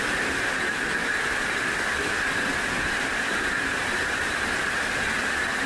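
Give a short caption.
Mountain-stream waterfall pouring over rock: a loud, steady rush of falling water.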